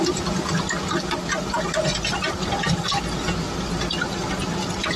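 Wire whisk stirring tomato soup in a stainless steel saucepan: faint, irregular light clicks of the wires against the pan, several a second.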